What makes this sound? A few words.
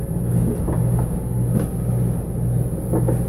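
hum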